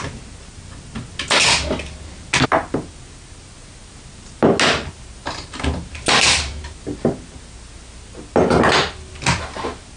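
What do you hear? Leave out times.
Pneumatic nailer firing into a plywood panel.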